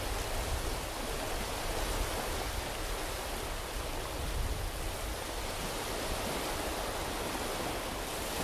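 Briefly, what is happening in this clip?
Small sea waves washing onto a beach: a steady hiss of surf that swells gently now and then.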